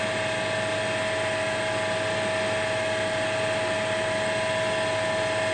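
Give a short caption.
Metal lathe started up: a clunk.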